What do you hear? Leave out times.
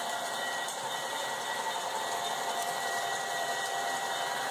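Model train locomotive running along layout track.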